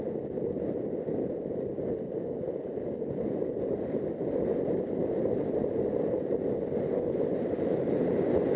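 Suzuki GS500E motorcycle on the move, heard from a microphone inside the rider's helmet: a steady rush of wind and engine noise that grows slightly louder toward the end.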